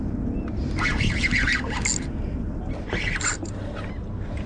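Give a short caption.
Wind rumbling on the microphone while a hooked bluefish is fought on a spinning rod, with three short bursts from the spinning reel as line is cranked in and pulled off against the drag.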